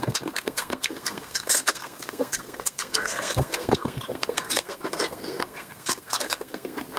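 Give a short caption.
Sped-up mukbang eating sounds at triple speed: rapid, clicky wet chewing and mouth smacking, with fingers scraping rice across a steel plate.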